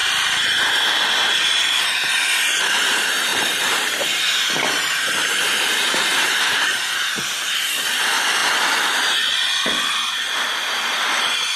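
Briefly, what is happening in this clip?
Footsteps crunching on the gravel floor of an old railway tunnel over a steady hiss, with a few short knocks scattered through.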